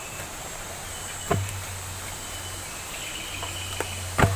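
Near-quiet outdoor background with a faint steady high hiss and a low hum, broken by two short knocks, one a little under one and a half seconds in and one near the end.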